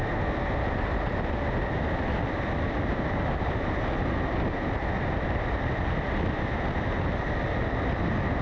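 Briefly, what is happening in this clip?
London Underground Jubilee Line 1996 Stock tube train running at speed through a tunnel: a loud, steady rumble of wheels and motors with a constant high whine.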